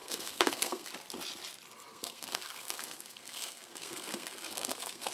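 Cellophane shrink wrap being peeled off a cardboard box and crumpled in the hands: a dense crinkling crackle, loudest about half a second in.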